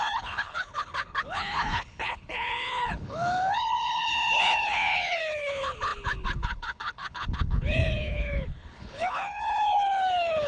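Two riders on a reverse-bungee slingshot ride screaming and laughing: long, high shrieks, one of them drawn out over about three seconds and sliding down in pitch, with shorter whoops between. Gusts of wind buffet the microphone about seven and a half seconds in.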